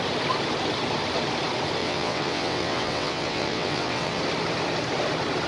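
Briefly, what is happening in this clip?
Small artificial waterfall splashing steadily over rock ledges into a pool, an even rush of falling water.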